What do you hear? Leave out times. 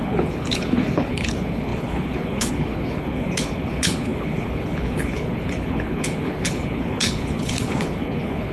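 Close-miked eating sounds: chewing of braised pork ribs and rice, with frequent short wet clicks.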